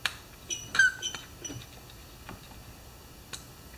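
Rubber primer bulb on a Poulan 3816 chainsaw's carburetor being pressed by hand: a run of small plastic clicks and short squeaks, the loudest squeak about a second in.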